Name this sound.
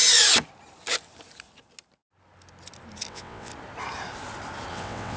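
drill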